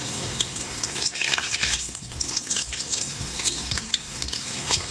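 Dried ancho, pasilla and morita chilies frying in hot oil: a steady sizzle with many sharp crackles as they are turned in the pan with metal tongs.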